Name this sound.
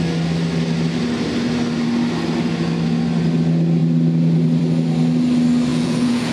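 diesel train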